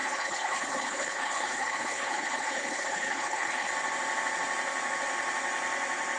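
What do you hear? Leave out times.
Small tapping machine's three-phase electric motor running steadily on a variable-frequency inverter while the drive frequency is turned down from about 45 to 30 hertz, bringing the motor toward half speed.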